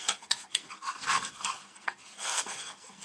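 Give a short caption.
Sheets of paper rustling and being sliced against the edge of a freshly sharpened ZDP-189 steel chef's knife, in crisp bursts of crackling.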